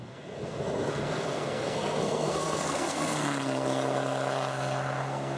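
Mitsubishi Lancer Evolution X rally car at speed on a gravel stage. At first it is a loud rushing noise of engine and tyres on gravel that swells in the first second. From a little past halfway the engine note comes through steady, held at high revs.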